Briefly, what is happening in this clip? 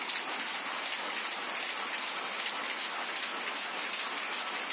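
Several power looms weaving at once, their rapid strokes blending into a dense, steady mechanical clatter.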